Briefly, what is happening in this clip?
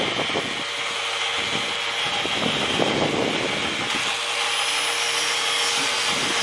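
A hand tool rasping and scraping against fiberglass in repeated, irregular strokes over a steady hiss: repair work on a damaged section of the boat's deck edge.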